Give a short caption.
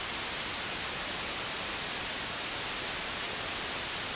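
Loud, steady hiss of white noise, like radio static, filling the sound track with no speech heard even though the presenters appear to be talking: the audio track is corrupted by noise.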